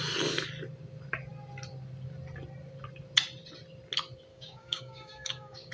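A person chewing a mouthful of fresh pineapple close to the microphone, with irregular wet mouth clicks and smacks. A brief rush of noise comes at the very start.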